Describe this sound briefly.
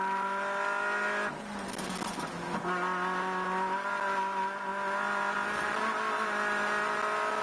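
Peugeot 106 race car's four-cylinder engine heard from inside the cabin at full throttle.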